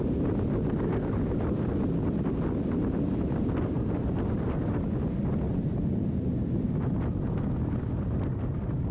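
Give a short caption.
Wind rushing over the microphone of a moving motorcycle, a steady dense low rush with vehicle noise underneath.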